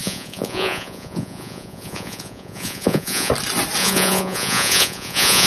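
Cardboard box flaps being pulled open and newspaper packing rustled and crumpled, with two sharp knocks a little after two and a half seconds in and the loudest crinkling near the end. Short vocal sounds break in between.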